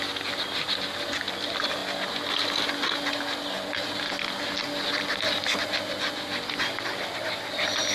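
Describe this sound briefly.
Puppies suckling at their mother's teats, making scattered soft wet clicks and smacks.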